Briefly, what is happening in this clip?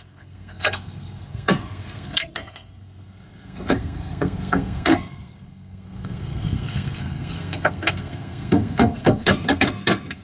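Irregular metallic clicks, knocks and clinks as the steel lower control arm of a 2006 Chevrolet Aveo and its bolt are worked into line with the subframe mounting holes. The sounds come in scattered clusters.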